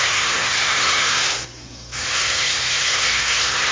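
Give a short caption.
PS290 airbrush spraying primer in hissing bursts.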